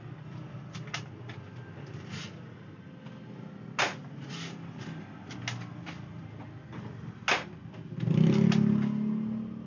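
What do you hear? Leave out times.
D'Cobra spring-type airsoft rifle being fired and re-cocked.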